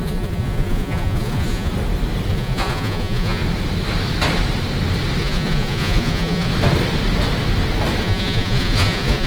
大仁街, Tamsui District - Early morning
Early morning, Raindrops sound
New Taipei City, Taiwan